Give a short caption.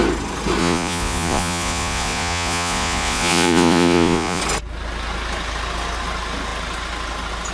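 Heavy diesel engine idling steadily.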